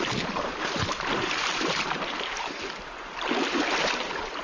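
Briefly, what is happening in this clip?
Water splashing in a shallow stream crossing as a bike and rider go through it.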